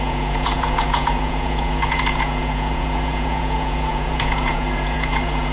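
Computer keyboard keys tapped in short runs of quick clicks, a few keystrokes at a time, four times, while typing code. A steady low hum sits underneath.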